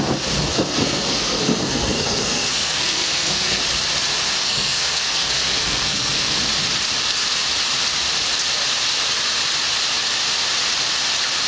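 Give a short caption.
Heavy rain hissing steadily, with an air conditioner unit humming.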